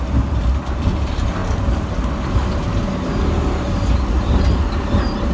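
Sheffield Supertram Siemens-Duewag tram pulling away from a stop and moving past at low speed, its wheels and running gear giving a heavy low rumble with a steady thin whine over it.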